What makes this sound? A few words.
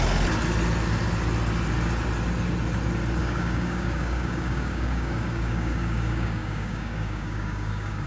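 engine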